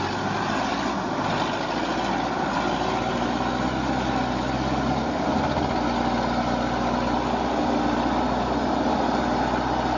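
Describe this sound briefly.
Engine of a homemade crawler-track paddy tiller running steadily while it tills a flooded rice field.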